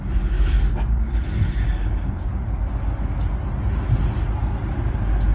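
Plastic scratcher scraping the coating off a lottery scratch card in a few short strokes, over a steady low rumble.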